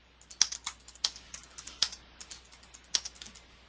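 Typing on a computer keyboard: a faint, irregular run of sharp key clicks.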